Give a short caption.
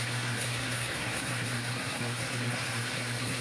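Mussels in their half shells sizzling on a hot grill pan, a steady hiss over a constant low hum, with a few faint clicks.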